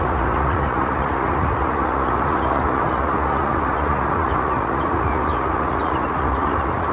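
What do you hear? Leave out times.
Steady outdoor ambience.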